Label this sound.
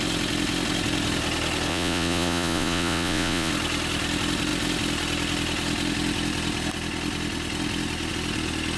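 motorcycle engine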